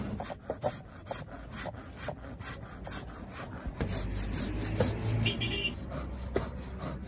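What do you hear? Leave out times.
Saw cutting lengthwise through a small wooden block in rapid back-and-forth strokes, with a rasping sound and a couple of short pauses. It is splitting the block into two slabs for a knife handle.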